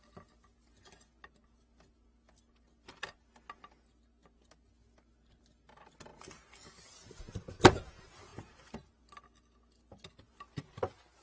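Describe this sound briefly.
Irregular clicks, knocks and short rustles of hand tools and corrugated plastic drain hose being handled during sink drain work.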